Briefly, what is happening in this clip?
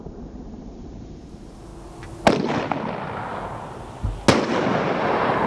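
Red Rhino 'Stacked' consumer fireworks cake firing.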